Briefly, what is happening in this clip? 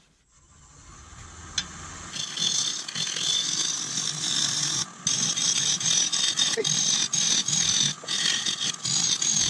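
Carbide turning tool cutting a spinning root-and-resin blank on a wood lathe while roughing out: a loud, steady scraping hiss, broken by many short gaps.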